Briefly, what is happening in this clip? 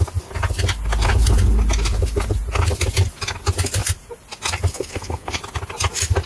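Scattered clicks and taps of a 1.6 HDi engine's plastic fuel filter housing being handled and fitted together on a workbench.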